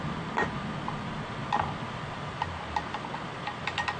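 Small metal clicks of brass clock hands being handled and pressed onto a quartz clock movement's centre shaft by fingers: one sharp click about half a second in, then a scatter of fainter, irregular clicks.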